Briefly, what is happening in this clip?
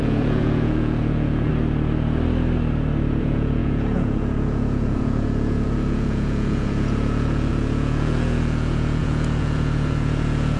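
Can-Am Outlander 700 Pro XU ATV's single-cylinder engine running steadily while riding along, an even drone with only slight dips in pitch.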